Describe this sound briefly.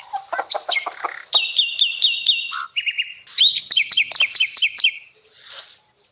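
Several birds chirping and singing in quick, repeated trills and whistled phrases, with hardly a pause.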